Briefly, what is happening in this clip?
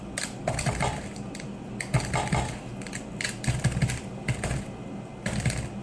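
Irregular clicks and taps of vegetables being stuffed by hand.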